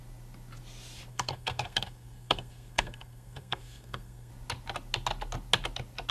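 Computer keyboard typing in short runs of keystrokes with brief pauses between them, over a faint steady low hum.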